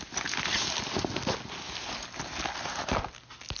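Handling noise from a handbag's contents: rustling with scattered light metal clicks as a keyring is set down and a shoulder strap with metal clasps is pulled out, with a couple of sharper clicks near the end.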